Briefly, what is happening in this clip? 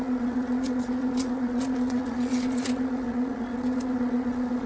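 Scattered small ticks and crinkles of hands peeling backing off foam adhesive dimensionals and handling a paper die-cut, over a steady low hum.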